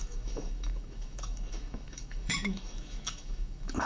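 A man drinking water from a glass, with quiet swallows and small mouth clicks. A single sharp knock comes about two and a half seconds in, then a loud breathy gasp near the end.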